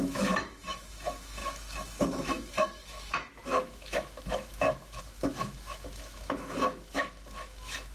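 Wooden spoon stirring and scraping instant noodles and mixed vegetables around a non-stick frying pan, in quick strokes about two or three a second, with the food sizzling as it fries.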